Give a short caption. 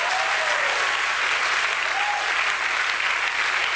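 Audience applauding steadily after a stand-up punchline, with a couple of brief voices calling out over the clapping.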